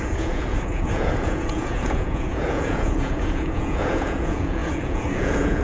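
Steady wind rush and rumble on the microphone with the running noise of a mountain bike on a dirt trail, rising and falling in loose swells.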